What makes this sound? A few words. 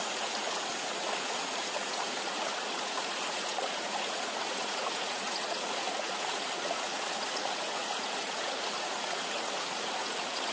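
river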